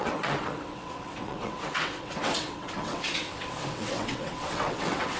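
Papers being handled and shuffled at a table: several short, sharp rustles and light knocks at irregular moments, over a faint steady hum.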